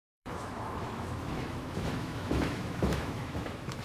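Total silence for about half a second, then footsteps on a hard, shiny corridor floor over a steady background of room noise, with a few firmer steps near the end.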